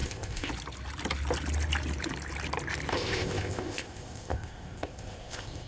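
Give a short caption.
Water poured from a plastic bottle, trickling and splashing into a plastic container on the ground.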